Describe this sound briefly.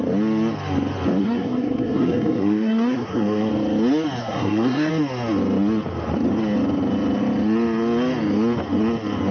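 Dirt bike engine under way, its pitch climbing and dropping over and over as the throttle is opened and closed and it shifts gears.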